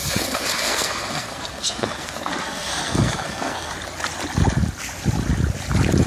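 Shallow muddy floodwater sloshing and splashing as a person wades through it, with several heavier splashes in the second half.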